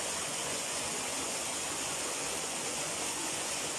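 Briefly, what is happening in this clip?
Shallow rocky river rushing and splashing over boulders: a loud, steady roar of water.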